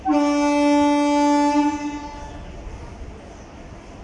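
Horn of an approaching electric local train: one long blast starting a moment in, held for about a second and a half and then fading away.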